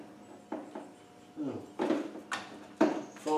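Several separate sharp metallic knocks and clicks of a socket tool being fitted to and worked on a Land Rover differential's drain plug, with a man's voice near the end.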